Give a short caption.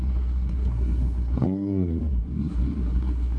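Kawasaki Z1000's inline-four engine running at low speed in traffic.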